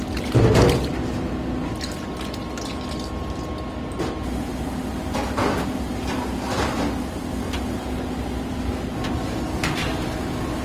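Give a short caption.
Kitchen work sounds: liquid pouring and splashing, with a scattering of sharp knocks, over a steady mechanical hum.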